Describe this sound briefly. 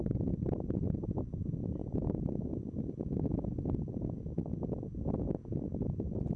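Gusty wind buffeting the camera microphone: a loud, low rumble that rises and falls, dropping away briefly a few times between gusts.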